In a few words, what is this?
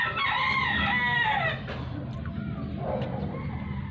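rooster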